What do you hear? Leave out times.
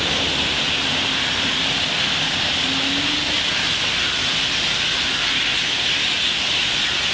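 Loud, steady din of a large flock of roosting birds chattering together in the trees at dusk, blended into one continuous high hiss, over a low rumble of road traffic.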